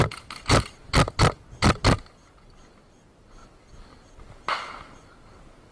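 Six sharp shots from an airsoft rifle fired right at the microphone, irregularly spaced over about two seconds, followed about two and a half seconds later by a single softer rustling burst.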